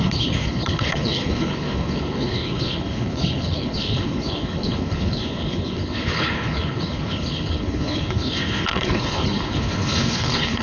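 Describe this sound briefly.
Small birds chirping over and over, short high calls throughout, over low steady background noise. A few sharp clicks stand out.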